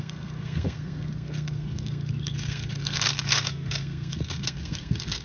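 Dry, dead palm fronds crackling and rustling as they are torn and pulled off the plant by hand, in irregular bursts that are loudest about three seconds in.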